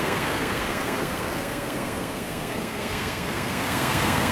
南田村, Daren Township - Sound of the waves
Sound of the waves, Circular stone coast
Zoom H2n MS +XY
Daren Township, 台26線, 5 September 2014